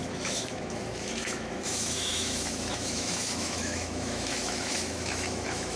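Footsteps and the rustle of large bags of fibre stuffing being lifted and handled, over a steady low hum. The rustling grows louder about one and a half seconds in.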